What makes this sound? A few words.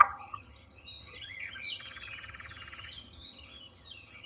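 bird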